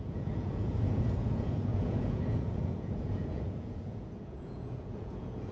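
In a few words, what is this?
tram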